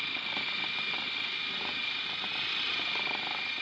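Electric food processor motor running at speed with a steady high whine, its blade chopping raw chicken meat into mince in the bowl, with a light rattle from the chunks.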